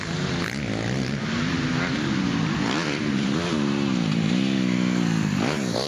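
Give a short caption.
Several motocross bikes racing past one after another, engines revving up and dropping back again and again as the riders work the throttle over the crest, with two brief lulls between groups of riders.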